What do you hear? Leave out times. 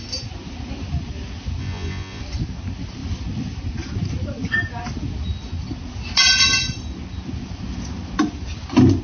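Knocks and clinks from a metal snake hook and a plastic jar on paving stones, with low voices in the background.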